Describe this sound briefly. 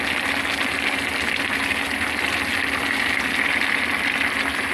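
Food sizzling steadily in a frying pan as it is stirred, with occasional sharp clicks of a utensil against the pan.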